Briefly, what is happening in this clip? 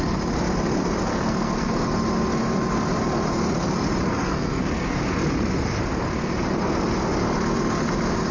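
Go-kart engine running hard and continuously, its note climbing and dropping as the kart accelerates and slows.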